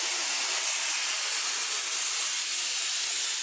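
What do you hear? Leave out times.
Monster steam cleaner's handheld nozzle jetting steam onto a plastic dog potty tray grate.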